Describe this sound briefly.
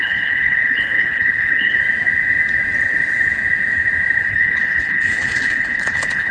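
Night-time insect chorus.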